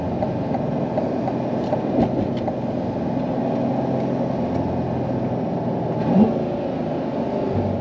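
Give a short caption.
Chevrolet Corvette C8's V8 running at a steady cruise under road and tyre noise, heard from inside the cabin.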